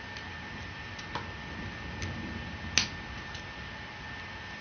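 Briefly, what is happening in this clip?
K'nex plastic pieces clicking as they are snapped together by hand.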